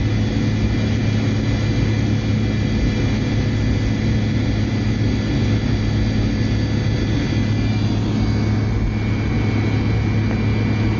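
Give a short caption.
The left rear-mounted turbofan of a McDonnell Douglas MD-88 (a Pratt & Whitney JT8D-200 series) running at taxi power, heard from a cabin seat beside it: a steady low drone with several constant whining tones over it. The jet is taxiing on this single engine.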